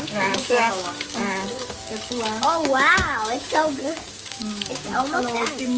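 Prawns and egg sizzling in hot oil in an electric pressure cooker's inner pot, with a spatula clicking and scraping against the pot as it stirs. A person's voice, drawn out like singing, sounds over the frying, loudest about halfway through.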